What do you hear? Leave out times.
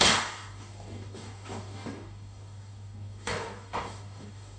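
Unboxing handling sounds: plastic weather-station parts being pulled from a molded pulp packing insert in a cardboard box and set down on a wooden table, giving short knocks and scrapes.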